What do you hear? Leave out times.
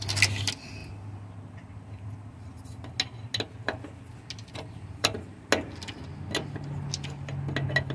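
Scattered small clicks and taps from hands and tools working a truck's A/C receiver-drier loose from its fitting and clamp.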